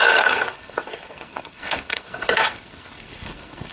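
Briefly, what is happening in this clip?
Cordless electric ratchet running steadily with a single fixed whine, spinning a bolt out.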